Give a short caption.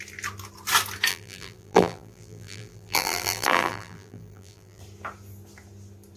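Spatula stirring and scraping a thick chocolate batter in a glass bowl.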